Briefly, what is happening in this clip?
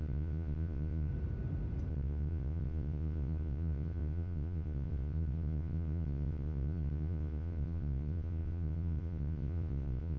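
Cabin noise inside a Boeing 737-800 on its descent for landing: a loud, even rumble of airflow and its CFM56-7B jet engines, with a thin steady whine over it.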